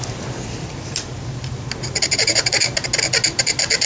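Small pointed hand tool scraping layers of paint off the data tag on a Harley-Davidson 32E generator's steel housing. It sounds as rapid, short scratching strokes, several a second, starting about halfway through, after a single sharp click about a second in.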